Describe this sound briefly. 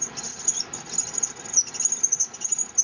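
Three pearly-eyed thrasher nestlings begging for food from a parent with shrill, high-pitched squealing calls.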